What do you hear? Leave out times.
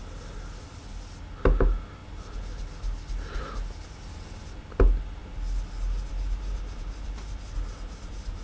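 A blending brush dabbed onto an ink pad and brushed over embossed cardstock.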